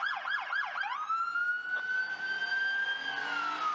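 Police car siren sounding loud in the fast yelp, about four quick sweeps a second. About a second in it switches to the slow wail, a long tone that rises, holds, then slowly falls.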